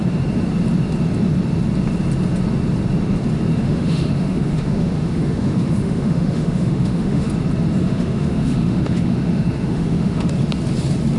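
Steady low rumble of engines and airflow inside the cabin of an Airbus A330-300 on final approach with flaps extended, with a faint high whine that stops about ten seconds in.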